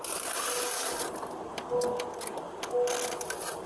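Rustling and clicking handling noise close to a police body camera's microphone, coming in three bursts. A faint short beep repeats about once a second underneath.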